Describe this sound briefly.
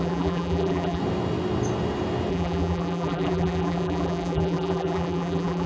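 Steady mechanical hum: a constant low drone with one even tone through it, unchanging throughout.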